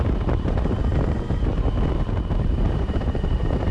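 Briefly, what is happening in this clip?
A 1982 Yamaha XJ750 Seca's air-cooled inline four running under way, heard from close to the bike.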